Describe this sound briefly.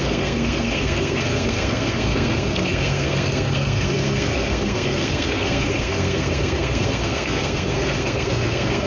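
Water trickling and splashing down a rock-style patio fountain, a steady flow with a low hum underneath.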